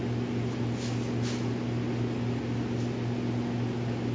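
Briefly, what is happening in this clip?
Steady low electrical hum with an even hiss, as from running shop equipment, with a few faint, brief scuffs.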